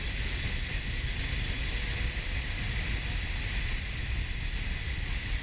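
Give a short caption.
Porsche 968 driving: a steady rush of wind and road noise over a low engine drone.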